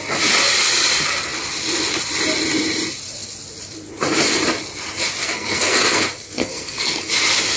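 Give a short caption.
A new car-washing sponge squeezed by hand again and again in thick soapy foam, giving wet squeezing sounds in uneven bursts.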